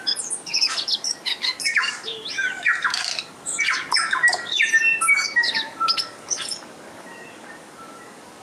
Saint Arnaud, Nový Zéland - birds st.arnaud NZ
Saint Arnaud, New Zealand, 19 March